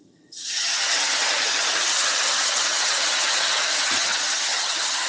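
Chicken broth poured into a hot skillet of browned rice, sizzling loudly and steadily. It starts suddenly about half a second in and eases off slightly near the end.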